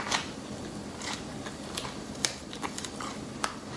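Close-miked chewing of a mouthful of burrito: scattered short wet clicks and smacks from the mouth.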